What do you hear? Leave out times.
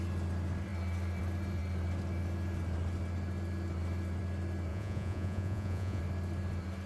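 Farmall 656 tractor engine running steadily at a constant speed, with a deep, even drone.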